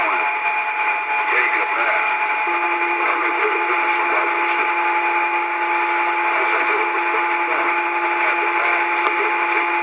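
Two-way radio receiver putting out loud static with a steady high whistle, joined about two and a half seconds in by a second, lower steady tone, with a faint garbled voice in the noise. One sharp click near the end.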